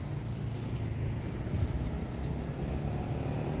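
Motor vehicle on the street, its engine a steady low hum.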